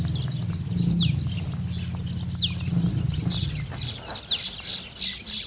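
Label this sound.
bird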